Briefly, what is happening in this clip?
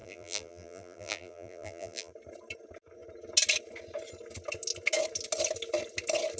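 Puris frying in hot oil in a metal wok.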